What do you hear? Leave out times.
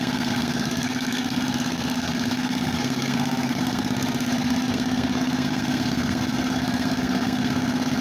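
A mud boat tiller's engine runs steadily as the machine works the flooded paddy.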